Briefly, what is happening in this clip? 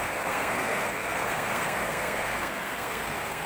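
Heavy rain falling in a steady downpour, an even, unbroken hiss of rain on the street and surfaces.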